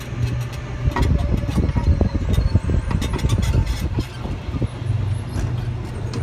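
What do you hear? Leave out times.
Golf cart driving along: its motor runs with a faint whine that rises slightly, over a low rumble and frequent rattles and clicks from the cart.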